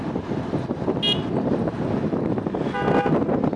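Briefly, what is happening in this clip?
Wind on the microphone and road traffic noise from a moving bike, cut by short vehicle-horn toots.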